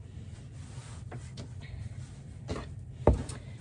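Cotton fabric being folded and handled by hand on a cutting mat, with faint soft rustles and light taps, then a single sharp thump on the table about three seconds in as the board-wrapped fabric is picked up.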